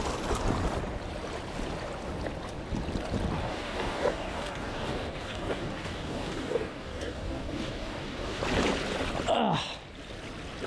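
Rushing water below a dam with wind buffeting the microphone. About nine and a half seconds in, a brief, louder sound falls steeply in pitch.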